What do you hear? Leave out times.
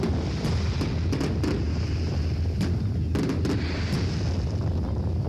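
Fireworks display: a continuous barrage of shells and comets being launched and bursting, many bangs coming in quick succession and overlapping.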